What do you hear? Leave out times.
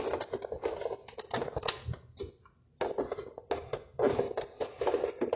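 Handling noise on a plastic boombox case: irregular clicks, knocks and rustles of a hand on the cabinet and its open CD lid.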